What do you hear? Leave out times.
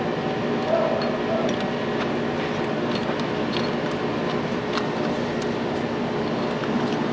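Thin metal exhaust manifold gasket clicking and scraping against the exhaust studs on the cylinder head as it is worked into place.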